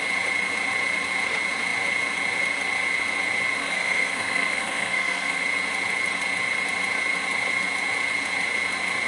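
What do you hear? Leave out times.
KitchenAid Classic stand mixer running steadily with its wire whip beating sweet potato pie batter in a steel bowl.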